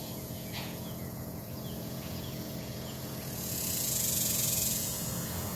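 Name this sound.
cicada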